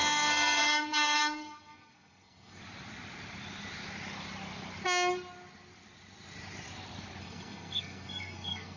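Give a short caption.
WAG9 electric locomotive's horn sounding for departure.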